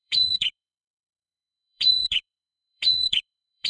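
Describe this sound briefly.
Male tailorbird (prenjak kepala merah) calling loudly and insistently: a long run of short, ringing, high notes, each dipping slightly in pitch, given mostly in quick pairs with brief pauses between the groups.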